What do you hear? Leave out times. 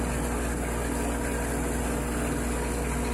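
Microwave oven running with a steady hum, and two popcorn kernels popping sharply inside it.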